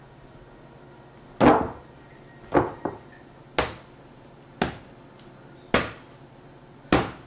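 Hands slapping down on a slice of bread on a wooden cutting board: six loud thumps, about one a second, with a lighter one just after the second.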